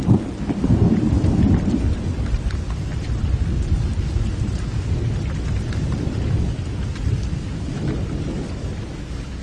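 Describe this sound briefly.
Steady rain falling on puddles.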